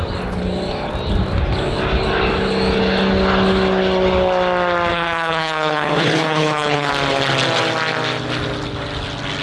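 Pitts aerobatic biplanes passing low overhead, their piston engines and propellers droning. The sound grows louder, then drops in pitch as they go by and fades toward the end.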